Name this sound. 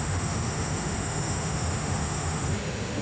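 insects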